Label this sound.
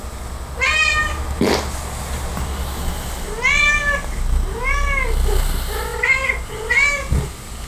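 cat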